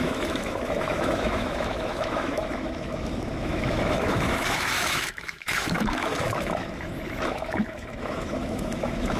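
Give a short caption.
Water rushing past an underwater camera on a pole dragged alongside a moving sailing yacht: a steady churning wash.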